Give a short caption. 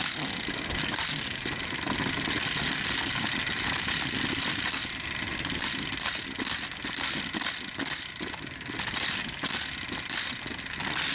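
Two battery-powered TrackMaster toy engines straining against each other in a tug of war, their motors and plastic gearboxes whirring and grinding with many sharp clicks as the wheels slip on the plastic track.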